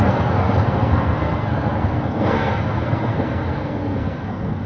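Inside the cabin of a moving Pagani Huayra BC: its twin-turbo V12 runs steadily under the rumble of tyre and road noise.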